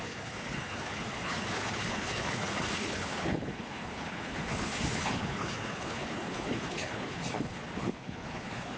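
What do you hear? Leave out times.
NJ Transit bi-level commuter coaches rolling past as the train arrives, a steady rail rumble broken by irregular clunks and clicks of the wheels over the track.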